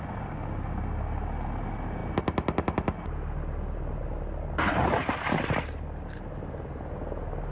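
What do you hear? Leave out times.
Military helicopters hovering, their rotors and engines making a steady low drone.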